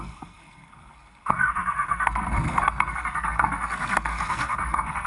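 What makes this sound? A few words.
motorboat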